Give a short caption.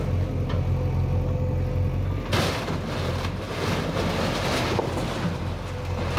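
Heavy diesel earthmover engine running steadily with a held whine.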